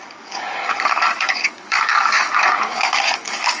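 Plastic toy figures being handled and knocked against a concrete floor: scattered clicks and clatters with some rustling, the sharpest click about halfway through and a quick run of clicks near the end.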